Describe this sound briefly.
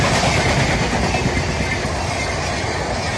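Indian Railways express passenger train passing at speed close by: the rushing rumble of the locomotive and coaches with a running clickety-clack of wheels over rail joints.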